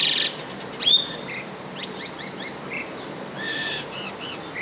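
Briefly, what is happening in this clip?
Pied mynas (Asian pied starlings) calling in irregular bursts: a varied run of whistled notes that glide up and down, mixed with sharp clicks.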